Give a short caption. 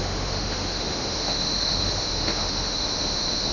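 Insects droning steadily at a high pitch, one unbroken tone that holds without change.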